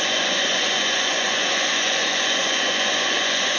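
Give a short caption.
A Boeing 777's twin jet engines running at taxi idle.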